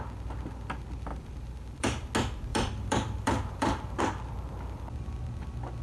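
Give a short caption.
Hammer blows on the wooden playset frame.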